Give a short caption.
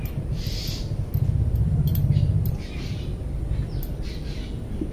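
Hair being rubbed and tugged between the fingers in a hair-cracking head massage.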